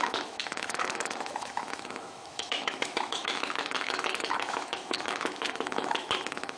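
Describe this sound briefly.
Galah (rose-breasted cockatoo) making rapid clicking and tapping sounds in three bursts.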